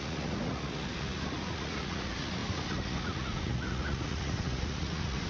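Wind buffeting the microphone, over the steady rush of traffic and tyres on a wet road while riding along in the rain.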